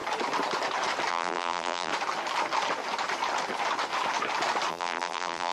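Hooves of a close-packed group of ridden Camargue horses clattering on a paved road, a dense, continuous patter of hoof strikes, mixed with crowd noise.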